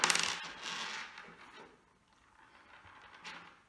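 Small metal parts clinking on a workbench: a sharp metallic click, then a brief clatter and scraping that dies away after about two seconds, with faint handling noises near the end.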